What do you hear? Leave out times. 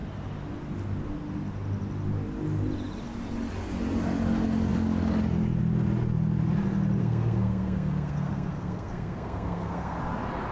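Road traffic.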